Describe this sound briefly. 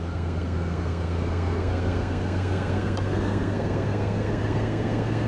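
Kawasaki Z1000SX inline-four motorcycle underway, its engine humming steadily under heavy wind rush on the helmet camera, the pitch creeping slowly upward.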